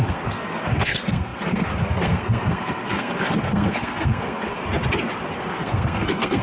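Corrugated cardboard being handled and cut from a box: irregular scraping and rustling with scattered sharp knocks and taps.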